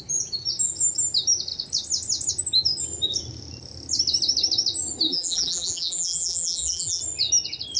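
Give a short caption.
Small songbirds singing.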